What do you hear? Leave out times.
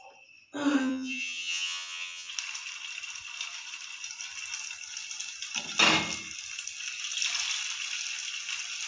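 Chicken tikki kebab patties sizzling as they shallow-fry in hot oil in a nonstick frying pan.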